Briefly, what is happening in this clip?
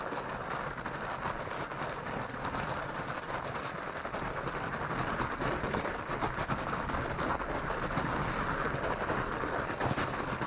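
Fat bike's studded tires rolling fast over packed snow and ice.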